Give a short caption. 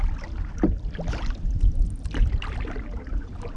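A canoe being paddled with a wooden single-blade paddle.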